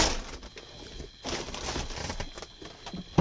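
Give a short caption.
Plastic shopping bags rustling and crinkling as they are grabbed and shifted.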